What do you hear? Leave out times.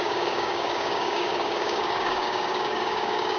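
Small-gauge home-movie film projector running: a steady mechanical whir of its motor and film transport with a constant hum.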